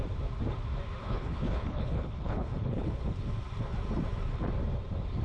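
Wind buffeting the microphone of a camera on a moving bicycle, over a steady low rumble of tyres on the road, with a few small clicks and rattles.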